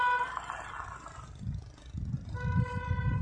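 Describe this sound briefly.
A vehicle horn honking in several blasts, one long, some short, over the steady rumble of running vehicle engines.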